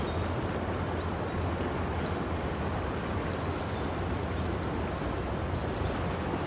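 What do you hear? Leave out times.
A fast-flowing river making a steady, even rush of moving water.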